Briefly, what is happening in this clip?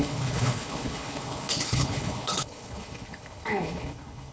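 Chopped garlic sizzling as it is fried in a pot of hot cooking oil, with a utensil stirring and knocking against the pot now and then.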